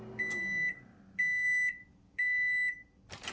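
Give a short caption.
Microwave oven running with a hum that winds down.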